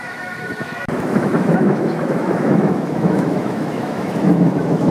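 Rolling thunder with rain: a loud, continuous low rumble that swells and fades. It cuts in abruptly about a second in, replacing a steady high tone.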